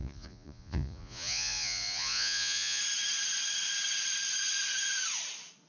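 Axial Capra 1.9 RC rock crawler's electric drive motor whining as it drives: the whine rises in pitch over about a second, holds steady for around three seconds, then drops away as it stops. A few sharp knocks come first.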